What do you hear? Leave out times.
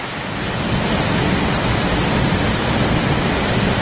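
Small waterfall pouring into a pool.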